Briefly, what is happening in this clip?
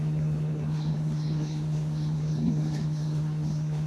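A steady low hum, with faint high-pitched chirping in short repeated clusters that comes and goes.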